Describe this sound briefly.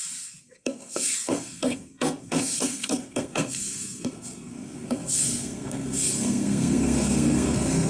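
Close-miked eating sounds.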